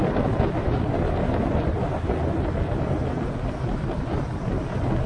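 Vehicle engine running steadily at cruising speed, with a constant rumble of wind and road noise.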